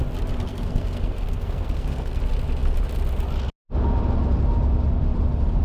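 Car driving on the highway, heard from inside: a steady low engine and road drone. About four seconds in the sound drops out for a moment, then the same drone carries on.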